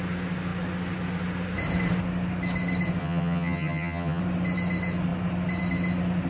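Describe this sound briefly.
Alarm clock beeping.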